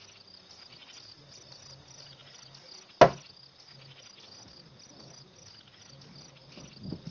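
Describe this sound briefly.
Crickets chirping in a steady, evenly repeating pattern over a low hum.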